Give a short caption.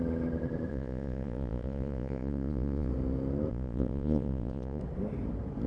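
Motorcycle engine heard from the bike it drives, over wind and road rumble.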